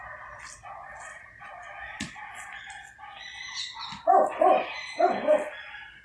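Animal calls in the background: a continuous chatter of calls, with three louder calls close together a little past the middle.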